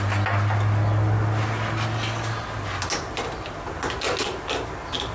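Wire rack of a countertop dishwasher being slid out and handled: a string of clicks and knocks, most of them in the second half. Under them a steady low hum stops about two and a half seconds in.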